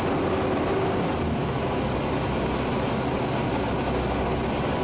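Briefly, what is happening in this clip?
Inside a moving 2010 Orion VII NG city bus: steady engine drone and road noise, with the engine note shifting slightly as the bus drives on.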